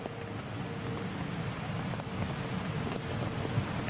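Steady outdoor background noise, a hiss like wind or light rain on the microphone, with faint voices murmuring underneath and a few soft clicks.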